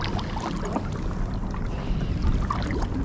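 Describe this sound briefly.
Irregular knocks and clatter from kayaks and paddles being handled.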